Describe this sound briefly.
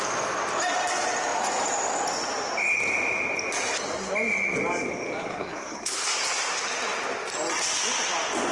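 Ball hockey game play echoing in an arena: a run of sharp knocks as sticks hit the ball and the concrete floor, over a steady din of players' indistinct shouts.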